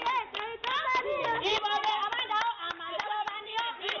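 Hands clapping in a steady rhythm, about three claps a second, over a group of voices singing and calling out together.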